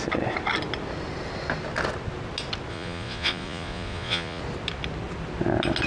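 Scattered metal clicks and clinks from a brake pad spreader tool being handled and seated against a brake caliper, with a short cluster of knocks about five and a half seconds in.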